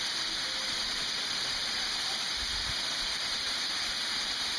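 Waterfall pouring down a narrow rock gorge: a steady rushing hiss of falling water.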